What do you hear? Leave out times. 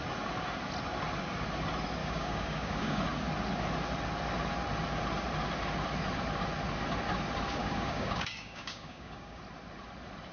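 Class V 65 diesel locomotive running loudly as it hauls a train of coaches slowly past.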